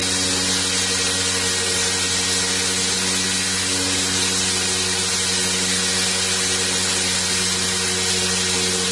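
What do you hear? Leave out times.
Corded electric drill running steadily at full speed, a Miranda 9.5 mm HSS bit boring into a wooden door panel.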